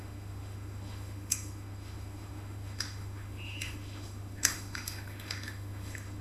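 Water poured slowly from a small glass into a stemmed glass of blue glass stones, heard as faint scattered trickles and small clicks over a steady low hum.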